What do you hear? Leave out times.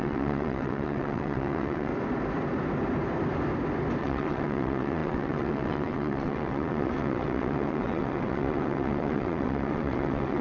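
Steady cabin noise of an Airbus A320-232 airliner in flight: the constant rush of airflow and its IAE V2500 engines.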